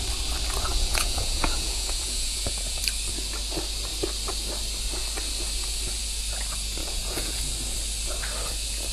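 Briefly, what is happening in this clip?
Close-up chewing and lip smacking on fatty braised pork: a run of small, soft wet clicks and smacks at an irregular pace over a steady faint hiss.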